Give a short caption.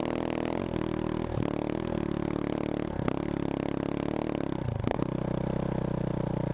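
Enduro dirt-bike engine running under load, heard close from a camera on the bike, its revs rising and falling with the throttle and gear changes, with a few sharp knocks along the way.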